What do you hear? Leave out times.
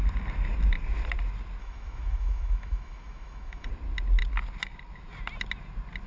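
Wind buffeting an action camera's microphone as a snowboard slides down a groomed run: a steady low rumble with the hiss and scrape of the board on snow, and scattered small knocks.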